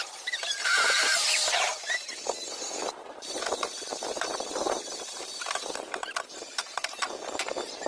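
Hand work on an aluminium window frame with its glass pane: a loud scraping rasp about half a second in, then scattered sharp clicks and taps of metal and glass being handled.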